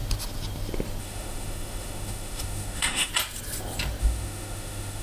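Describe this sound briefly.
Old copper-alloy coins being handled, giving a few sharp metallic clicks with a short ring as they knock against each other and the hard surface.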